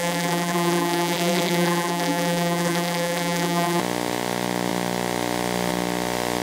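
Steady electrical mains hum with a buzzy string of overtones, unchanging throughout.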